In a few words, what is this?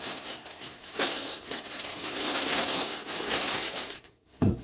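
fabric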